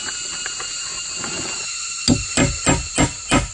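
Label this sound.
wood chopping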